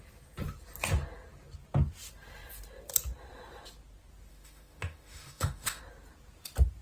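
Scattered light clicks and knocks as butter is added piece by piece to a kitchen scale, a few at irregular intervals.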